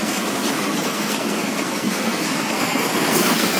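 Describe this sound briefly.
Road traffic heard from a moving motorcycle: a steady rush of wind and road noise, with vehicle horns honking.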